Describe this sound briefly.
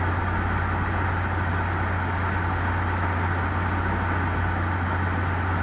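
Steady background hum with an even hiss, unchanging throughout: the room and microphone noise of a desk recording.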